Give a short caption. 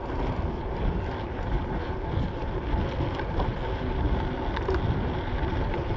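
Mountain bike ridden along a dirt trail, heard through a GoPro Hero3: wind rumble on the microphone, tyre noise and the rattle of the bike over bumps.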